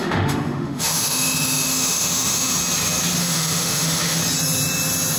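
Cordless drill boring through rusty steel plate with a twist bit, enlarging a pilot hole. After about a second of lighter, uneven noise as the bit starts, it settles into steady cutting with a faint high whine.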